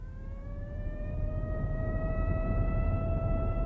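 Emergency vehicle siren wailing over a low rumble, growing louder. Its pitch rises slowly over the first three seconds, holds, then begins to fall near the end.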